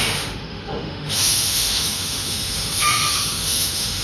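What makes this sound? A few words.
heat gun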